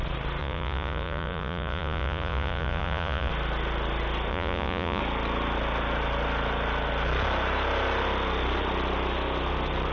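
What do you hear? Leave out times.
Walk-behind tractor's single-cylinder Lifan petrol engine running steadily under load while goose-foot tiller rotors churn wet soil.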